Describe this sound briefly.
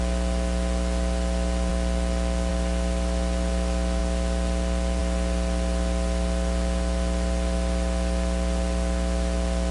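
Steady, faint electrical hum at mains frequency with its overtones, unchanging throughout.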